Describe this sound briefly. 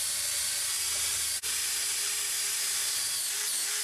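A Bosch 18V cordless drill spinning a wire wheel brush against a steel hatchet head: a steady whine over a scratching hiss.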